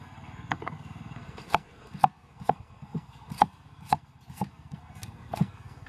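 Cleaver chopping a root on a thick wooden chopping board: about ten sharp chops, roughly two a second, in an uneven rhythm.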